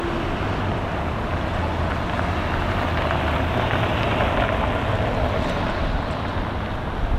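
Street traffic passing through an intersection: a pickup truck drives by, its tyre and engine noise swelling in the middle and fading again, over a low rumble of wind on the microphone.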